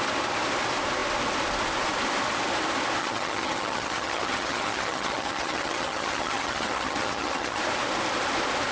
五峰旗瀑布, Jiaoxi Township, Yilan County - Waterfall
Waterfalls and rivers
Zoom H2n MS+ XY
7 December 2016, 10:48